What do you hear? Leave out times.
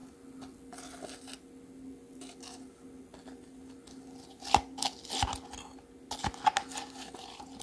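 A metal spoon scraping and clicking against a plastic tub as it digs into thick paste.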